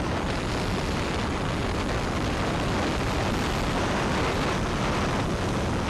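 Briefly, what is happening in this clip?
Wind rushing over the microphone of a camera mounted on top of the wing of an E-flite Cessna 150 Carbon-Z RC plane in flight, with the steady hum of its electric motor and propeller underneath.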